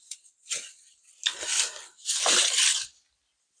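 Strips of dot-matrix printer tear-off paper rustling as they are picked up and handled, in three short bursts.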